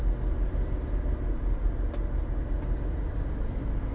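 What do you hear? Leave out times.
Truck engine and road rumble heard from inside the cab while crawling through slow autobahn traffic, a steady deep drone.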